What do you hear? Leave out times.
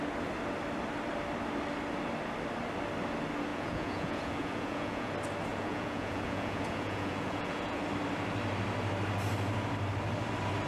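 Israel Railways double-deck passenger train passing close by: a steady rolling rumble of the coaches' wheels on the rails.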